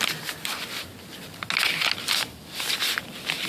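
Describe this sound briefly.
Stiff coffee-dyed paper pages and cards of a handmade junk journal rustling and crinkling as they are handled, with a card slid out of a pocket.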